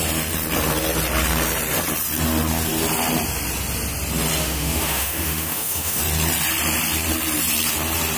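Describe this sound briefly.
Pressure washer running steadily: its motor hums under the hiss of the water jet hitting a car's bumper and the wet ground.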